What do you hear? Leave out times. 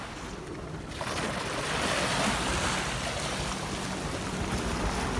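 An aircraft passing overhead.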